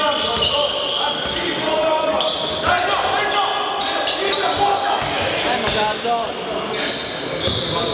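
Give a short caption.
Live basketball play on a wooden court: the ball bouncing repeatedly amid players' shouts, echoing in a large sports hall.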